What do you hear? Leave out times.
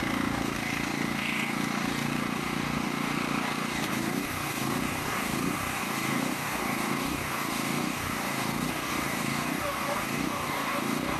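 Ryobi 1100 W portable generator running steadily.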